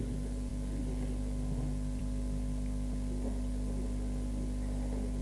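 Steady low electrical hum with a constant hiss from the microphone and sound-system chain.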